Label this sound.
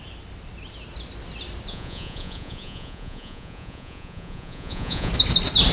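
shotgun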